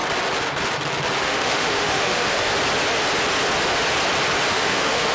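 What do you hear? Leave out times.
A long string of firecrackers going off in a dense, continuous rapid crackle of bangs.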